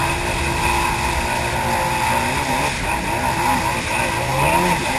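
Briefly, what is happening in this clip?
Jet ski (personal watercraft) engine running under way, its pitch rising and falling with the throttle over the rush of water churned up by the hull.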